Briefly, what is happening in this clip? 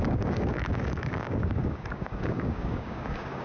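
Storm wind and heavy wind-driven rain, with strong gusts buffeting the microphone.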